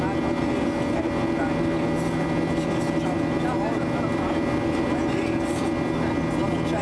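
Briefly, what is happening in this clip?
Steady in-cabin noise of a Boeing 737-800 in flight: the drone of its CFM56-7B turbofan engines and the airflow, with several steady tones held throughout, heard from a window seat beside the wing.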